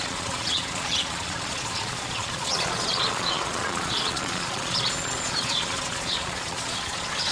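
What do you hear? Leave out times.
Small bird-bath waterfall trickling steadily over stones.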